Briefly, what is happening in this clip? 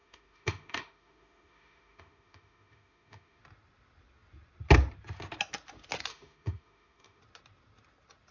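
Small clear plastic bags of enamel pins being handled and opened: thin plastic crinkling in scattered bursts.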